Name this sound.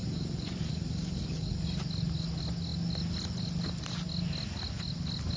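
insect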